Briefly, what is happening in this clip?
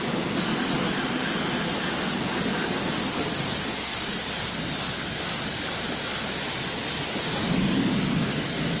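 Kranzle K7 pressure washer's fan jet of water spraying against a car's alloy wheel and wheel arch.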